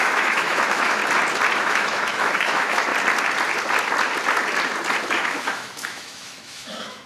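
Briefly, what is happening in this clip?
Audience applauding.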